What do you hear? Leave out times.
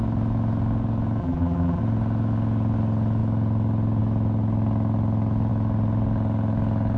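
2001 Harley-Davidson Road King's Twin Cam 88 V-twin engine running under way at a steady speed, its pitch holding level.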